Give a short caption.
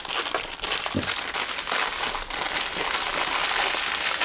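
Plastic wrapping crinkling and crackling in the hands as vinyl collectible figures are unwrapped, with irregular crackles throughout.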